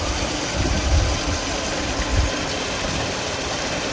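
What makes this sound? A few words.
model train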